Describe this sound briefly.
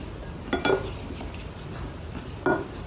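A white ceramic soup spoon clinking and knocking against a ceramic serving bowl and plates as food is scooped out, in scattered clinks with a short ring.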